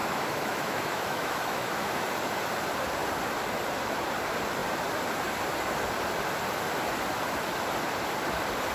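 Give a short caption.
Water pouring over a reservoir's overflow weir.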